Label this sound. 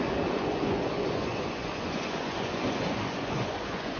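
ocean surf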